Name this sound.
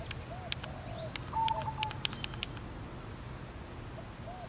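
bird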